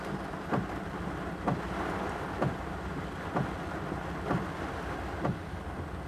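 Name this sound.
windshield wiper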